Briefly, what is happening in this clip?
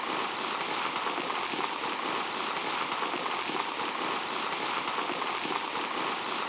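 Fine sand pouring in a steady, unbroken hiss.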